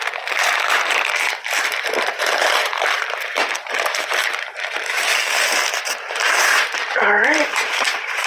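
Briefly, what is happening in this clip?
Clear plastic wrapping crinkling and crackling as hands work it off a rolled diamond-painting canvas.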